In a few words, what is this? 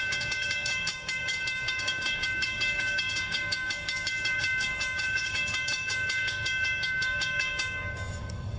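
crossing bell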